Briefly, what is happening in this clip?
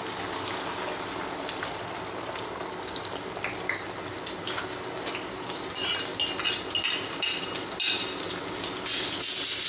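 Beaten eggs frying in hot oil in a wok, a steady sizzle, with scattered clinks and knocks of kitchenware.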